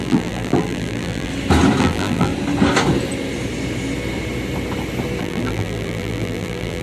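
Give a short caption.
Kobelco hydraulic excavator's diesel engine running steadily.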